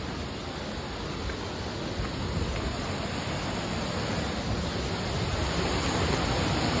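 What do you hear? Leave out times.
Waterfall rushing into a rocky pool, a steady noise of falling water that grows steadily louder as the falls are approached.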